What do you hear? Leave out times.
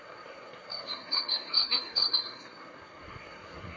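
Great tit singing.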